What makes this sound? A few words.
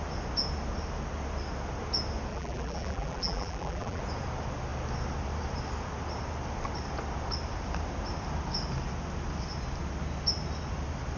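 cricket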